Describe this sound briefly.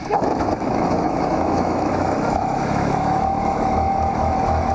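100cc Parilla reed-valve two-stroke kart engine, heard onboard.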